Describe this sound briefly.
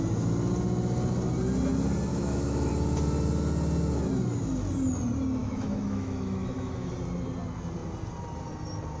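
Alexander Dennis Enviro 200 bus engine revving high under acceleration, with a high whine climbing alongside.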